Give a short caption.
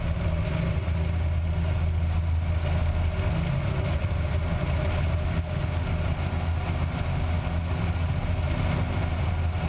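Kitfox light aircraft's piston engine and propeller running steadily in flight, a constant loud drone with a rushing noise over it.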